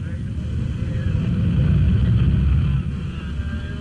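Street traffic: a vehicle's low engine rumble that swells to its loudest about two seconds in, then drops away about three seconds in.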